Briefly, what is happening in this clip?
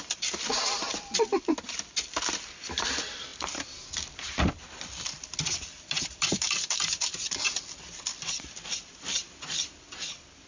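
A cat scratching and digging in cat litter in an open litter tray, with granules scattering and pattering in quick, irregular scrapes and clicks.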